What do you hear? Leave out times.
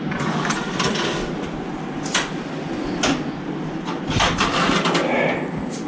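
Small steel drawers of a metal parts cabinet being handled, sliding and knocking with irregular clicks and metallic clatter.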